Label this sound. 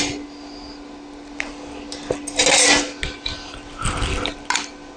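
tin snips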